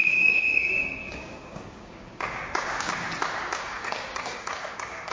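A high, steady whistle sounding for about a second and a half and fading, then a crowd clapping from about two and a half seconds in.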